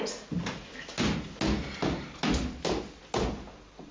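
Footsteps coming down a staircase: a run of separate, hard treads, about two to three a second.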